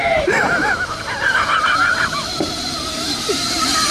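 People shrieking and laughing in wavering, high cries as someone rides a rope swing, with a sharp click about two and a half seconds in and a rising hiss near the end.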